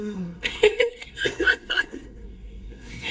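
People laughing: a run of quick, high-pitched giggles about half a second in, then a short breathy hiss near the end.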